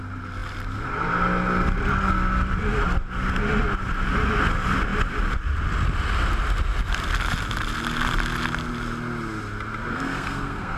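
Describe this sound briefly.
Jet ski engine running and revving up and settling back several times, over a steady rushing noise.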